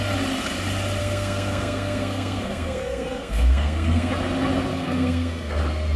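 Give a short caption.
Heavy construction machine's diesel engine running and revving.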